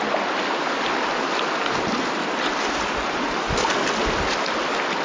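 Steady rush of the shallow Virgin River running through the canyon, with a few low thumps near the middle.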